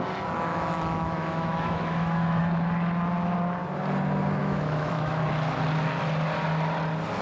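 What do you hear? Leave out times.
Several historic racing cars running hard on a circuit, among them an FFR Cobra Daytona Coupé, their engine notes overlapping and stepping up and down in pitch as the cars drive away.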